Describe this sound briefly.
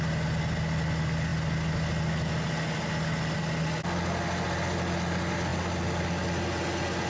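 Log truck's diesel engine running steadily under way.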